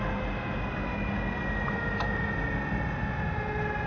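Motorcycle engine idling steadily close by, a low rumble with a thin high whine over it, while cars roll slowly past. A single sharp click about two seconds in.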